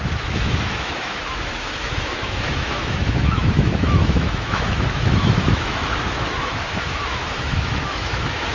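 Wind gusting on the microphone over waves lapping on a rocky shore.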